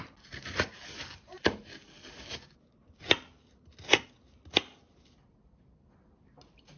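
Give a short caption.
Chef's knife chopping vegetables on a wooden cutting board.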